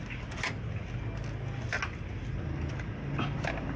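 Plastic steering column shroud and switch housing being worked loose by hand, giving a few sharp clicks and knocks over a low steady hum.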